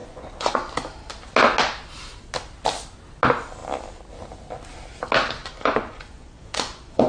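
Small rolling pin rolling out green sugar paste on a work board, with a string of irregular sharp knocks and clacks as the pin strikes and rocks on the board, one or two a second.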